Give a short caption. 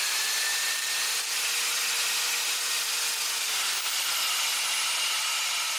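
Half-inch drill, not a hammer drill, boring through concrete block with a 1/2-inch carbide masonry bit: a steady grinding drone with a faint motor whine underneath.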